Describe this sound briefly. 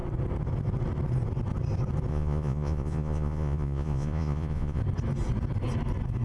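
Steady low rumble of a car driving at highway speed, road and engine noise heard from inside the cabin through a dashcam microphone.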